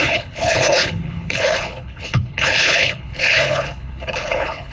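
Steel palette knife spreading thick chalk-and-glue gesso over a rough first ground layer on a gauze-covered wooden panel: a run of short scraping strokes, about two a second. A single sharp click about halfway through.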